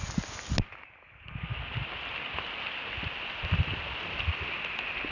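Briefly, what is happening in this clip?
Steady rain falling on the garden: a constant hiss with many small drop ticks and patter.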